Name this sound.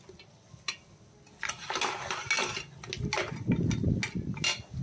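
ladle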